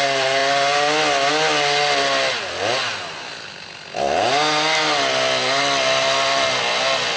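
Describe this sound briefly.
Two-stroke chainsaw with a 28-inch bar cutting into a large dead tamarack trunk. The engine runs at full throttle, its pitch wavering under load.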